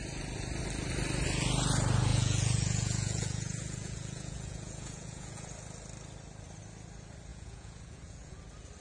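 A road vehicle passes close by with engine hum and tyre rush. It grows louder to a peak about one and a half seconds in, then fades away over the next few seconds.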